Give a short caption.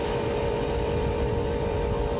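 Steady electric motor whine from Huina remote-control toy construction vehicles over a rushing noise.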